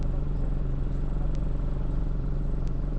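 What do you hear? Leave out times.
Alexander Dennis double-decker bus engine running with a steady low drone, heard from inside the passenger cabin.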